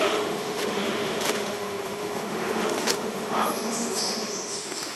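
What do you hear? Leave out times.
Steady insect-like buzzing drone, a low hum of several stacked tones, with a few footfalls on leaf litter and rock.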